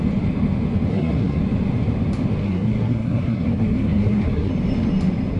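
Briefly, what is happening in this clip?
Historic electric tram running on its rails, with a steady rumble of wheels and running gear.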